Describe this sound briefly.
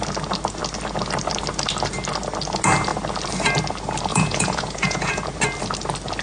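A pot of soup simmering with a faint bubbling, while cooked macaroni is scraped out of a metal mesh strainer into it. There are a few sharp metal taps against the pot and strainer.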